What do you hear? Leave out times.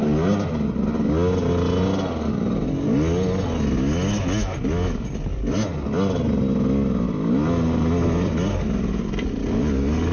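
Dirt bike engine revving up and down over and over under hard riding, with some clatter.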